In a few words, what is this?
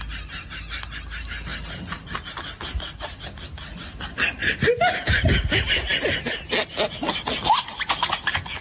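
laughter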